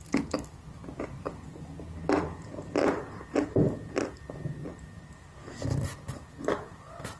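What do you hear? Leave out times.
Crunchy brown clay being bitten and chewed: a series of sharp, crisp crunches at irregular intervals.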